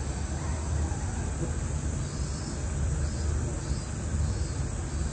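Cicadas droning steadily, a continuous high-pitched hiss.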